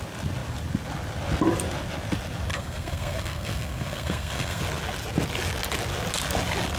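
A saddled paint horse walking on bare, soft dirt, its hooves landing in scattered, soft thuds.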